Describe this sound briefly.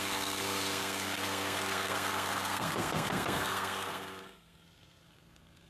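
Ground-meat taco filling sizzling in a nonstick skillet as it is stirred with a wooden spatula.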